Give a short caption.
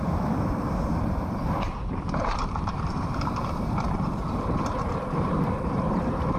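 Mountain bike rolling at speed: wind rushing over the camera microphone and tyres running over the pavement, with occasional clicks and rattles from the bike.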